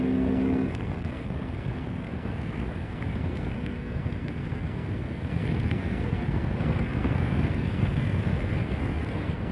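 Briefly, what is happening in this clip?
Bajaj Pulsar RS200 single-cylinder engine running at road speed under heavy wind rush on the microphone.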